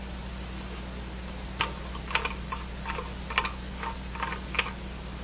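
Light, irregular clicks and taps as the valve handles of a Yellow Jacket Brute II manifold are turned down by hand to seat the nylon pistons against the brass seats, over a low steady hum.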